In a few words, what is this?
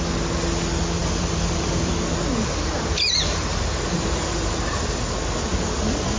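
bird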